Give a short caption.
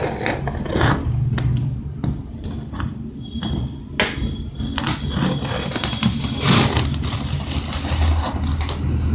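A cardboard laptop carton being handled and opened by hand: irregular rasping scrapes and tearing of the packaging against the table.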